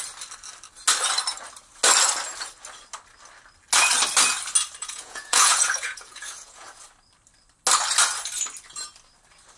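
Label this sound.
glass bottle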